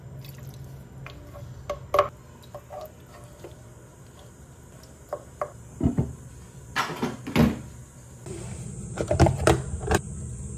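A wooden spoon stirring a thick tomato sauce in a ceramic pot, with scattered knocks and scrapes against the pot over a steady low hum. In the last few seconds there is clattering handling of a plastic container of raw meat soaking in water.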